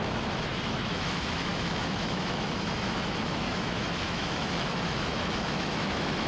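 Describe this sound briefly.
Aprilia motorcycle engine running at a steady cruise, heard from the rider's seat under a loud, continuous rush of wind and wet-road noise.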